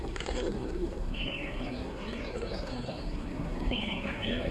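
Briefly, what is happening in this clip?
Electric motor of an RC rock crawler whining, its pitch rising and falling with the throttle, with an occasional knock.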